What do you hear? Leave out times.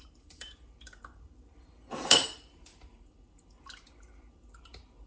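Yellow liquid mixture poured from a glass mixing bowl into small ceramic ramekins.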